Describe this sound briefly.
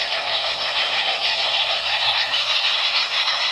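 O gauge three-rail model train of passenger cars running on garden track: a steady rattle of wheels on the rails.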